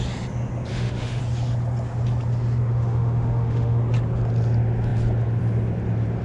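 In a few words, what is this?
boat engine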